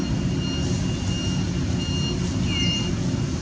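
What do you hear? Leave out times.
A steady low mechanical hum runs throughout.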